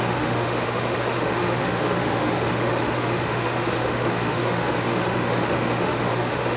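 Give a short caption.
A film projector running: a steady mechanical whir over a low hum.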